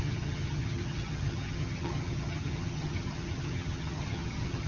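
Steady low rumble with a light hiss from the stovetop, where ground beef and sausage are cooking in a skillet.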